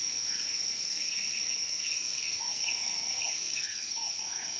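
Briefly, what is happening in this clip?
Steady high-pitched insect drone from bush wildlife.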